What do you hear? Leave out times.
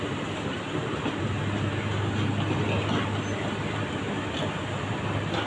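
Komatsu PC200 hydraulic excavator's diesel engine running steadily.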